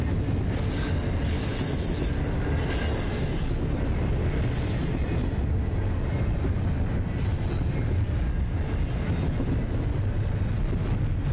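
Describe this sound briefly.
Double-stack intermodal freight train's well cars rolling past, a loud steady rumble of steel wheels on rail.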